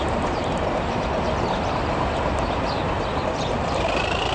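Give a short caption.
English Electric-engined Class 37 diesel locomotive powering up as it hauls its train.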